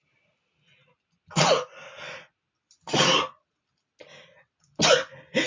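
A man sneezing four times, the last two in quick succession, with softer breathy sounds between the sneezes.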